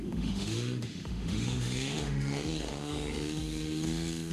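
Tough truck's engine revving hard under load, its pitch climbing and holding high, then dropping sharply near the end before climbing again.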